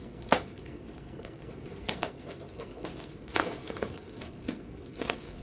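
A package being opened by hand: faint rustling of packaging with about four short, sharp crackles spread through it.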